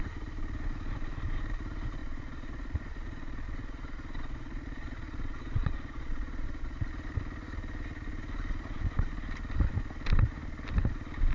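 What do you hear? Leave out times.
Dirt bike engine running at a steady low speed on a downhill trail, with frequent sharp knocks and rattles from the bike jolting over rough ground. The knocks come in several louder clusters.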